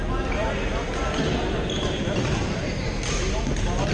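Sharp hits of badminton rackets on shuttlecocks and a brief shoe squeak, over a steady wash of indistinct voices from players and onlookers, echoing in a large gym hall.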